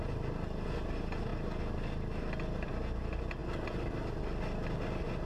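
Polaris RZR side-by-side's engine running steadily while under way, with a few short clicks and knocks from the machine over the rough ground.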